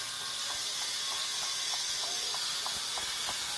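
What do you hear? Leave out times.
Large band-saw mill running, a steady loud hiss with a high-pitched whine.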